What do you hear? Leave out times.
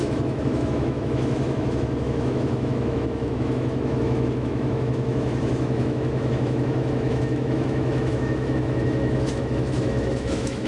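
Scania OmniCity city bus running, heard from inside the passenger cabin: a steady engine and driveline hum with light interior rattles.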